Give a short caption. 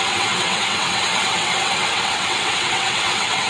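Large sawmill band saw running as it rips a red meranti beam, a steady mechanical whine and rush.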